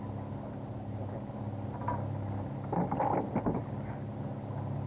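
A trolling fishing boat's motor running steadily at low speed, a low even hum. A short run of knocks and clatter comes about three seconds in.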